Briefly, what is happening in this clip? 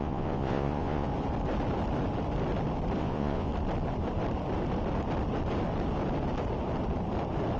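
Loud, steady wind rush on the microphone of a camera mounted on a moving motorcycle at road speed. Under it the motorcycle's engine runs at a steady pitch that drifts up slowly.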